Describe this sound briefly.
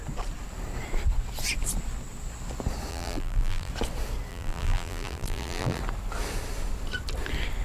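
Hand-drying a wet car with microfiber drying towels: scattered soft knocks, scuffs and footsteps as the towels are worked over the panels and spoiler, over a faint steady high-pitched tone.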